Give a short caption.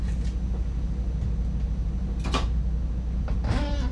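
Steady low rumble of an NS DDZ double-deck electric train running on the track, heard inside the driver's cab, with a handful of short clicks and knocks scattered through.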